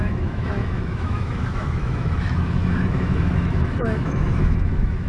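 Steady low rumble of road and engine noise inside a moving car's cabin, with faint voice sounds over it.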